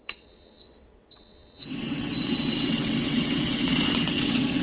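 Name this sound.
pressure cooker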